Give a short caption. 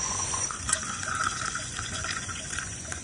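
Hot liquid poured from a blackened camp cooking pot into a stainless steel mug to make coffee.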